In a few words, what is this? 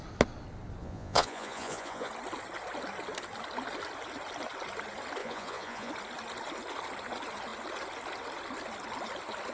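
stream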